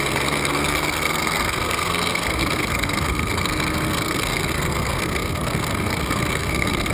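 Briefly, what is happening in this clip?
Ducati 1199 Panigale's Superquadro L-twin engine on track at speed, its note repeatedly climbing and dropping as the rider goes on and off the throttle through the gears.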